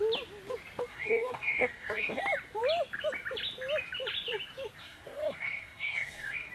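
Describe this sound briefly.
Birds chirping: a dense run of short, bending calls one after another.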